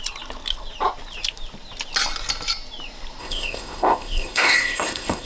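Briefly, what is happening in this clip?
Chickens clucking, with many short, high, falling chirps repeating throughout, along with a few sharp clinks of a spoon against a steel bowl.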